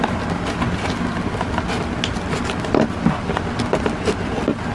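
Utility knife trimming a silicone ring against a cardboard box: a handful of short sharp clicks and taps, the loudest about three seconds in, over a faint steady hiss.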